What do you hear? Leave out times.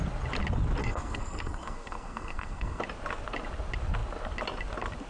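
Bicycle rattling and clicking at irregular intervals while ridden over a rough track.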